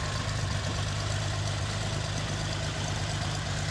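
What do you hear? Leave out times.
Cessna 175's Continental GO-300 geared six-cylinder engine, uncowled, running steadily on a ground run.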